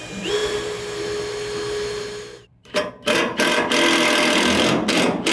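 Cordless drill spinning up and boring a pilot hole into a steel container floor channel with a 15/64-inch bit: a steady whine that rises once near the start and holds for over two seconds. After a short gap comes a louder, harsher stretch of several short bursts as a quarter-inch self-tapping screw is driven in until snug.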